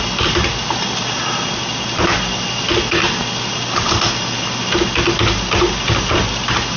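Computer keyboard keystrokes as a username and password are typed: a quick run of keys at first, then slower, spaced-out single keys.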